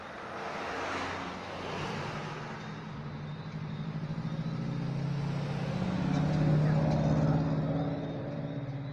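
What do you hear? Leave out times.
Road traffic: vehicles passing close by one after another, each swelling and fading.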